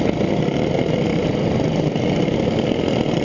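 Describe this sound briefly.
Dirt-track racing go-kart engine running hard under load, heard close up from a camera on the kart.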